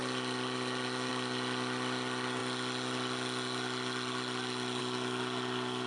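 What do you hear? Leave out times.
Fire pump engine running steadily at constant high speed, pumping water through the attack hoses to the nozzles. It is a loud, even engine drone with an unchanging pitch.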